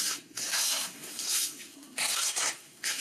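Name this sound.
clattering debris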